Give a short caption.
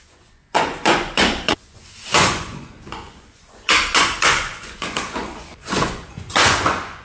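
A hammer striking a door frame in bursts of quick blows, knocking the trim loose to tear it out.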